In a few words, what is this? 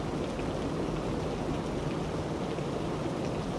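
noise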